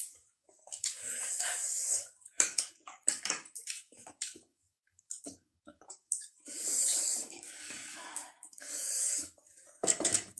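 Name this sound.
noodle slurping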